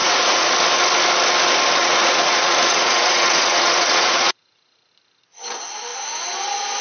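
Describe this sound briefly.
Scroll saw running, driving a file up and down through a slot in a wooden chair part.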